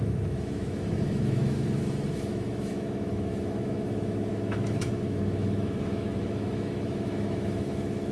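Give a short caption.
A motor running steadily with an even hum, and scattered sharp clicks and clanks of hand tools on a car's front suspension.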